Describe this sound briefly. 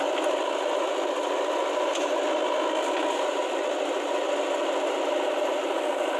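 JCB 3DX backhoe loader's diesel engine running steadily under load with a rattle as the front loader bucket pushes soil.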